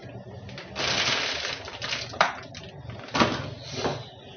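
Plastic bag of maida (flour) rustling and crinkling as flour is shaken out of it onto a steel plate, then a few sharp knocks as things are set down on the counter.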